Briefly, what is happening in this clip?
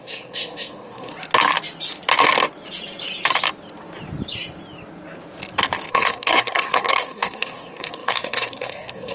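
Small metal spoon scraping and prying small pebbles out of the top of a plastic cactus pot: quick irregular clicks and rattles of stone against metal and plastic, coming in clusters with short pauses.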